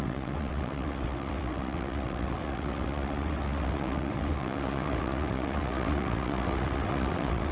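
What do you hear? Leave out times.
Kyoto Tango Railway KTR8000 diesel railcar running along the station platform: the rumble of its diesel engines with wheels rolling on the rails.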